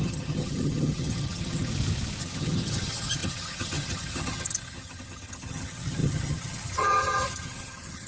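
Nissan Patrol Y60's TD42 4.2-litre straight-six diesel engine running as the vehicle crawls over a steep slope: a rough low rumble at first, settling to a quieter, steadier hum. A short horn toot about seven seconds in.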